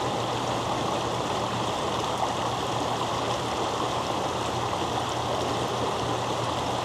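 Steady rush of a shallow creek running over rocks, with a low steady hum underneath.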